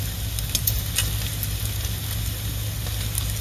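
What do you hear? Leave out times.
Bacon frying on a Lodge cast iron griddle: a steady sizzle with frequent sharp pops and crackles of spattering fat, over a low steady rumble.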